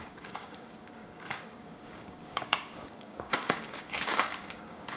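A few light clicks and taps of a serving utensil and a smoked spare rib being set down on a white ceramic plate, with a short rustle of handling a little past halfway.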